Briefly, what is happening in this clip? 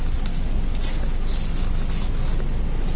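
Origami paper being folded and creased by hand: faint rustles and soft crinkling ticks over a steady low hum. A few faint short high chirps are heard now and then.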